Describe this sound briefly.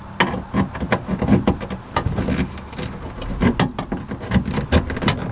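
A plastic trim clip being pried out of the trunk carpet lining with an upholstery clip remover tool: a string of irregular clicks and knocks.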